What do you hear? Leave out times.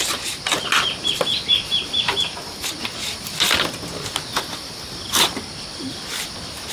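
Chickens clucking.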